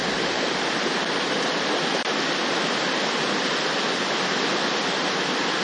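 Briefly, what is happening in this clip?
Mountain stream rushing over rocks: a steady wash of running water.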